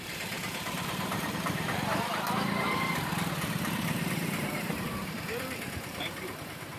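An SUV's engine running close by at low speed, loudest around two and a half seconds in and easing off afterwards, with people's voices in the background.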